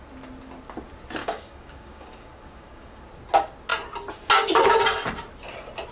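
Red plastic cups being stacked and unstacked by hand on a tray, scattered light knocks and clicks as cup meets cup, with a louder burst of sound about four seconds in.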